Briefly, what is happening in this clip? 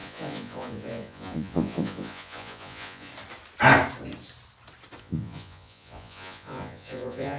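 Young puppies whining and whimpering in short, wavering high calls.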